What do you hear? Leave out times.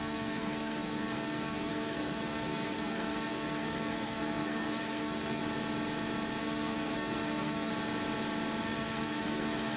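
Steady hum made of several held tones over a faint hiss.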